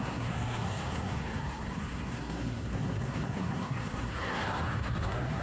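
Wind rushing over a phone's microphone: a steady noise that swells near the end.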